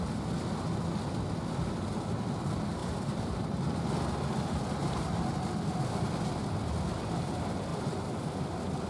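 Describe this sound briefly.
A car driving in heavy rain: a steady low road and engine rumble with the hiss of rain over it.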